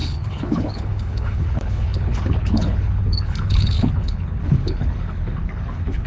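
Steady low rumble of a fishing boat on the water, with scattered light knocks and clicks.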